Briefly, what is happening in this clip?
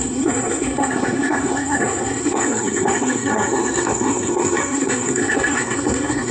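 Marine diesel engine running steadily with a regular knocking beat, over a steady hiss.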